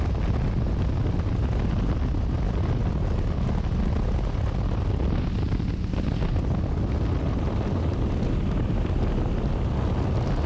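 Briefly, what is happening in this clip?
Motorcycle engine running steadily at road speed, mixed with heavy wind rush on the microphone.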